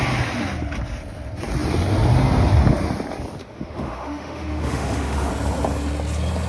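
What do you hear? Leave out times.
Chrysler minivan's engine revving as it tries to drive out of deep snow, its front tire spinning without grip: the van is stuck.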